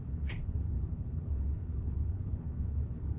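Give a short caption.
Forchbahn light-rail train running along the line, heard from the driver's cab: a steady low rumble.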